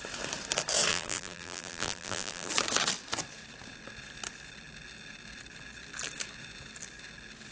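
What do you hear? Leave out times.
Crinkling and rustling of machine-embroidered fabric as hands work loose threads off it.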